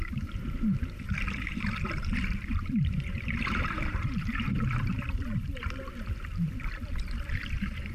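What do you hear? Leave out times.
Muffled underwater water noise around a camera held below the surface while snorkeling: a steady low rushing and sloshing of water.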